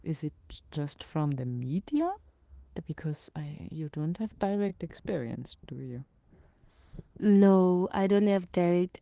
in the grounds of Tusimpe Mission, Binga - ...daily life of a young woman in Binga...
Bulemu works in a local Supermarket and is currently the breadwinner for her family... here she describes for us how we can imagine the life of young women in Binga to look like...
By now Bulemu, is working as a volunteer in a kita in Bielefeld... she is one of 16 young people from the global Souths to participate in a South – North exchange programme at Welthaus Bielefeld in Germany...
Binga, Zimbabwe, November 2018